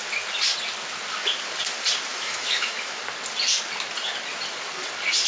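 Light rain outdoors: a faint steady hiss with scattered short ticks and taps.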